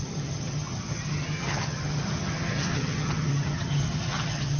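A motor vehicle passing, its low engine hum swelling over a couple of seconds and easing off near the end.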